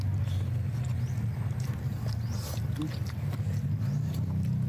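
A steady, loud low drone, engine-like or wind-like, with scattered faint clicks over it.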